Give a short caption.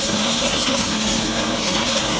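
Home-built dough mixer running with an empty bowl: its half-horsepower electric motor drives the kneading blade through a V-belt and pulleys, making a steady hum with a low tone.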